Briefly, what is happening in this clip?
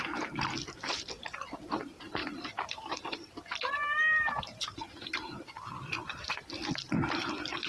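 Close-miked chewing of a person eating rice and curry by hand, a stream of small wet clicks and mouth noises picked up by a clip-on microphone.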